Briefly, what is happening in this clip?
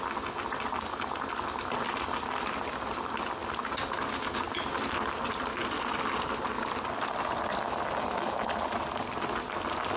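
Broth boiling in a stainless steel electric hotpot: a steady bubbling hiss with many small pops and clicks.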